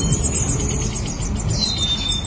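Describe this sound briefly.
Black siskin twittering in quick, high chirps and short trills throughout.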